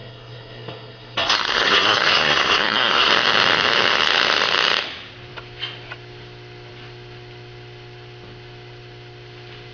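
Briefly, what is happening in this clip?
MIG welder arc running in two long beads: a loud, steady hissing crackle.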